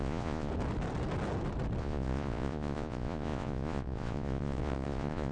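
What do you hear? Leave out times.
Loud, steady wind rumbling and buffeting the microphone at the open window of a moving vehicle.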